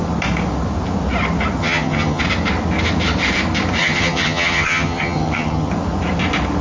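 Small plastic wire connector being wiggled side to side and pulled off a circuit-board header: a run of light clicks and scratchy rubbing, with a few sharper clicks.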